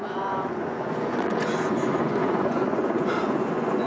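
MH-60 helicopter passing very low and close overhead, its rotor and turbine noise building within the first second and then staying loud.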